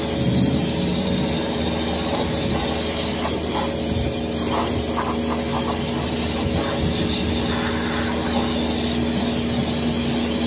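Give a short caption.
Kärcher K3 Power Control electric pressure washer running on its medium car setting: a steady pump hum under the hiss of the water jet spraying against a car's bodywork.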